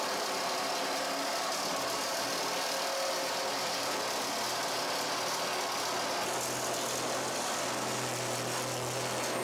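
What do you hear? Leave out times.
Power saw cutting through the steel shell of an old heating oil tank, a loud steady motor whine and rasp of blade on metal.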